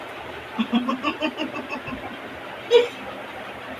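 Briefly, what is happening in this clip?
High whistled chirps.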